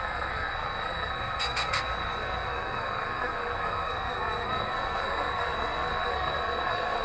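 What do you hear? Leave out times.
HO scale model freight train rolling slowly along the track with a steady running hum. Its wheels click over rail joints.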